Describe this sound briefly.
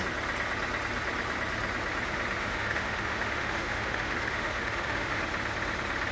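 Band sawmill running steadily: a continuous, unchanging machine drone with no pauses or distinct knocks.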